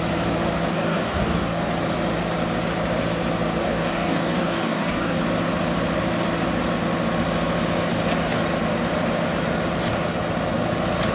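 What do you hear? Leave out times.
Tractor engine running steadily under load while pulling a mounted reversible plough through the soil.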